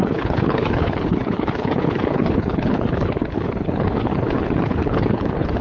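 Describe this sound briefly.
40 cm Arno electric fan running at maximum speed, heard from right at its grille. The airflow makes a steady rushing noise with a low rumble.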